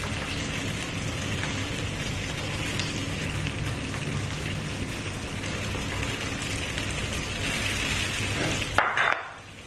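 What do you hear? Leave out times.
Marinated chicken pieces sizzling steadily on a hot stone grill plate as more are laid on with metal tongs.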